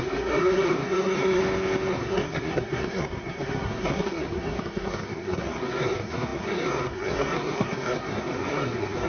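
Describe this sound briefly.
A small boat's motor running steadily at a constant pitch.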